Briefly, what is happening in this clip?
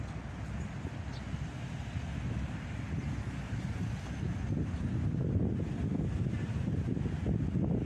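Steady outdoor traffic noise with low indistinct voices of people talking.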